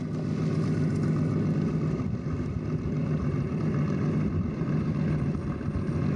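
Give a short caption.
Traxxas TRX-4 Defender RC crawler driving off-road, its AXE550 2700kV brushless motor and geared drivetrain running with a steady whine.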